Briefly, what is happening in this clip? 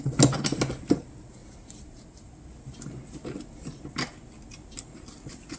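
Steel parts of a homemade pin spanner wrench (flat bar arms, bolted pins and hinge) clinking and knocking together as they are handled and set down on a workbench.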